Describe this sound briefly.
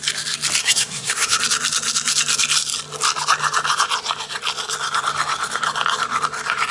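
Manual toothbrush scrubbing a tongue coated in foaming toothpaste.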